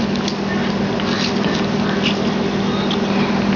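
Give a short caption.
Small clicks and wire rustles of fingers fumbling a 9-volt battery's snap connector onto its leads, over a low steady hum.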